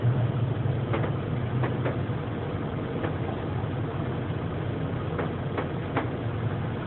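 Low steady hum heard from inside a car in an automatic car wash that has stopped mid-cycle, with irregular ticks of water dripping onto the car.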